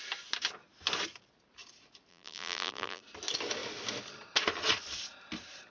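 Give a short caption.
A sheet of paper rustling as it is handled and laid on a cutting mat. A small metal tin of rust powders is slid and lifted on the bench with repeated light clicks and rattles.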